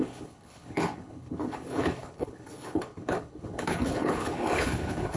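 Cardboard box being opened by hand: a few sharp knocks and taps of the cardboard, and a stretch of scraping and rustling as the flap and lid are pulled open.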